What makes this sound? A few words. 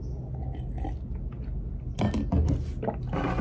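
person eating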